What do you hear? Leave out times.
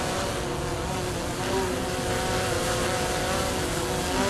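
DJI Phantom 2 quadcopter's motors and propellers buzzing in flight, the pitch wavering and the sound growing louder as it comes down.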